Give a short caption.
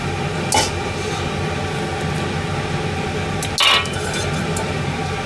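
Kitchen clatter: about six separate clinks and knocks of utensils against pots and dishes, over a steady background noise.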